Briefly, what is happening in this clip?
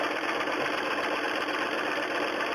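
Domestic sewing machine stitching steadily, free-motion straight stitch with a darning foot through fused appliqué fabric.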